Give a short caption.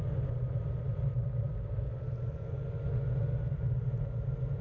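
Onewheel electric skateboard riding over asphalt: its hub motor whines, and the pitch drifts slowly up and down with speed. Under the whine is a steady low rumble of the tyre rolling on rough pavement.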